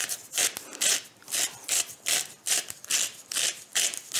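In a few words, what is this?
salt grinder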